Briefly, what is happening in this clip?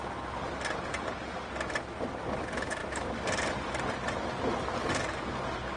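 VW Bus driving slowly on a gravel road, heard from inside the cab: steady engine hum under tyre rumble, with irregular clicks and knocks of stones and gravel against the tyres and underbody.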